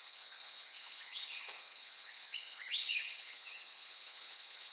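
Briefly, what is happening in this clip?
Steady chorus of night insects, a constant high-pitched hiss, with scattered short chirps over it.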